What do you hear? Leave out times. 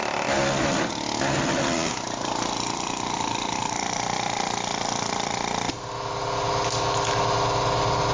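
Pneumatic air hammer chattering against a steel lower control arm, driving out the old pressed-in bushing. It stops and restarts several times.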